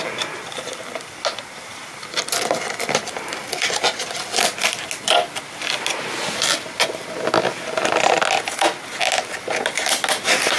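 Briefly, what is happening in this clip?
Thin clear plastic container crinkling, clicking and scraping as it is handled and pried at in a struggle to get it open.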